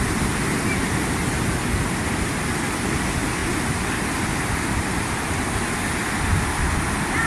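Steady rushing of breaking surf mixed with wind rumbling on the microphone, with no distinct events.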